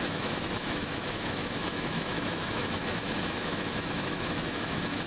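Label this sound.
refrigeration compressor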